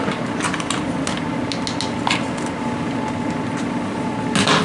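Hands handling craft materials while tying a string: a scatter of light taps and clicks, then one louder, brief rustle about four and a half seconds in.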